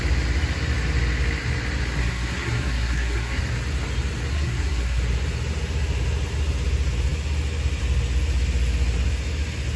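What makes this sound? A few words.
steam whistle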